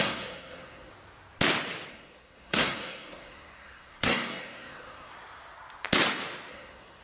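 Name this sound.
firework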